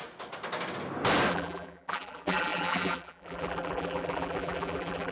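Two loud impacts, about a second and a half and just under two and a half seconds in, as packaged heating and air-conditioning units are knocked about in shipping-abuse tests. Then, from about three and a half seconds in, a steady rapid rattling as a boxed unit is shaken on a vibration table.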